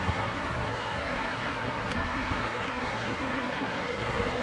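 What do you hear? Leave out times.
A train running past.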